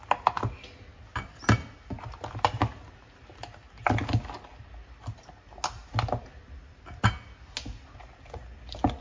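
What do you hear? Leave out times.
Irregular soft taps, clicks and knocks as bars of homemade soap are popped out of a silicone mould and set down on a plate, one on another, with the flexed mould slapping back.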